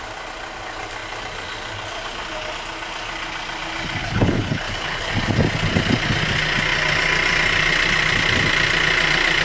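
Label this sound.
vehicle engine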